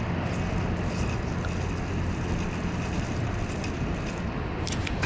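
Steady low rumble and hiss, with a faint low hum running under it and a few sharp clicks about five seconds in.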